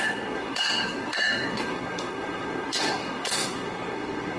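A spoon knocking against a glass mixing bowl while dry spice powders are stirred: about six sharp clinks, irregularly spaced, each with a brief glassy ring.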